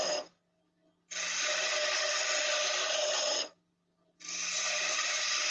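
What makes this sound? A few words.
wood lathe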